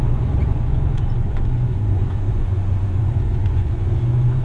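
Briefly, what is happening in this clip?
Western Star truck's diesel engine heard from inside the cab, running steadily as the truck drives slowly.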